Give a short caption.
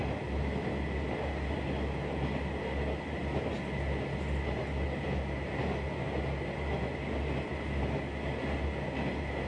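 Interior of an Aizu Railway railcar running through a tunnel: a steady, loud rumble of wheels on rail and running gear, with a constant low hum and a thin steady high whine over it.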